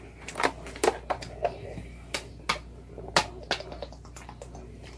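A plastic drink bottle being uncapped and handled up close: a scatter of light clicks and crackles, then drinking from it.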